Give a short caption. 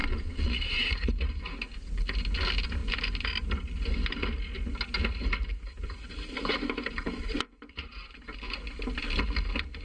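Loud noisy rumble with clatter picked up by a camera mounted on a soapbox car, as wind or the car's movement buffets the microphone.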